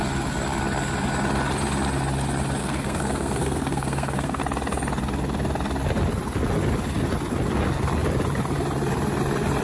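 Helicopter running on the pad with its main rotor turning, a steady engine-and-rotor hum. About halfway through, the rotor beat turns rougher and pulses more strongly as the helicopter lifts off.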